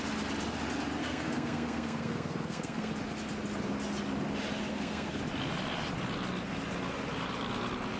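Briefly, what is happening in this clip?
Steady motor-vehicle engine noise with a hum that drifts slowly in pitch.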